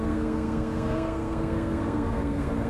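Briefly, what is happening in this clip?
Motorcycle engine at motorway cruising speed.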